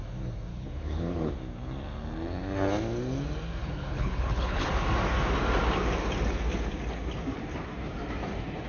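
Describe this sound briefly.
A diesel locomotive passes at speed hauling a rake of passenger coaches.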